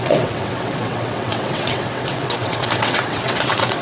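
Light, irregular clicking and rustling from handling the spice while masala powder is sprinkled by hand into a glass bowl. The clicks come thicker in the second half.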